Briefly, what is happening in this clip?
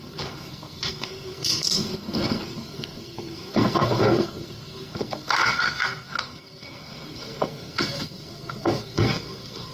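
Sheet-metal case of an SWR meter being unscrewed and pulled apart by hand: scattered metal clicks, scrapes and knocks.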